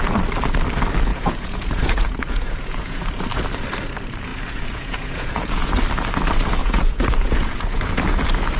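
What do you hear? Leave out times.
Electric mountain bike descending a trail at speed: wind buffeting the camera microphone as a heavy rumble, with tyre noise on dirt and frequent knocks and rattles of the bike over roots and rocks.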